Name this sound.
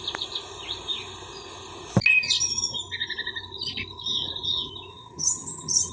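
songbird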